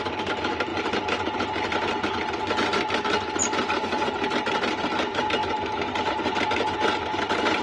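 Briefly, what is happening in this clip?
Benchtop drill press running steadily with a constant hum, its bit boring holes through small wooden blocks.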